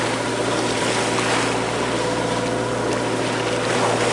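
Wind and water rushing steadily past a sailboat underway, with a faint steady hum underneath.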